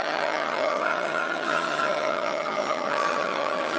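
Several people shouting in long, drawn-out calls that overlap, echoing in a large sports hall.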